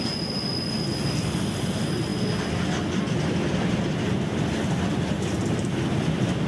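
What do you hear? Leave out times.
Empty container flat wagons of a freight train rolling past with a steady low rumble.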